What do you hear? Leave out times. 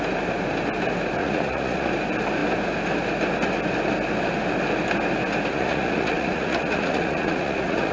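Heavy rain falling steadily, a dense even hiss with faint scattered ticks of drops.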